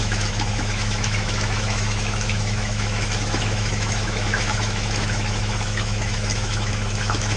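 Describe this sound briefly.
Water from a pool filter's return pipe pouring steadily into the pool pond and splashing on the surface, over a steady low hum.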